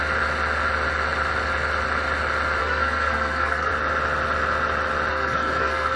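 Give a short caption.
Paramotor engine and propeller running steadily at constant power in level flight: an even drone with a steady high tone on top.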